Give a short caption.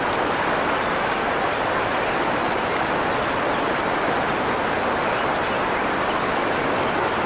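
Mountain creek running: a steady, even rush of water that does not change.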